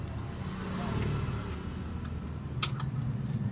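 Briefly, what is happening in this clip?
Steady low rumble of road traffic, slowly rising and falling.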